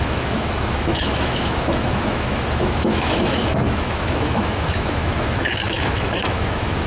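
Victor wooden mouse traps being set down one by one on a wooden workbench: scattered light clicks and taps of wood and small metal parts against the bench, with a few quick ones together around five and a half seconds in.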